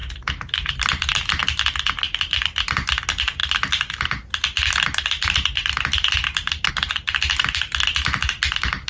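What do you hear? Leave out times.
Typing on a Tofu60 2.0 mechanical keyboard with Akko V3 Cream Pro switches, ABS keycaps and a carbon fibre plate, with no foam inside: a fast, loud clatter of keystrokes.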